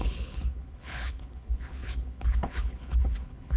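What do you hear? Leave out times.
Metal palette knife dabbing and spreading texture paste on a thin Bible page and picking it up off a plate: faint scattered scrapes and light taps.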